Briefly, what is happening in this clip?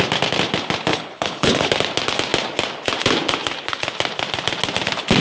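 A batteria alla bolognese, a ground display of firecrackers strung along wires between poles, going off in a dense, rapid stream of cracks.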